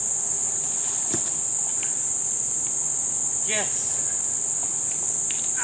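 Insects droning steadily in one high, unbroken pitch. There is a single sharp click about a second in, and a short falling call near the middle.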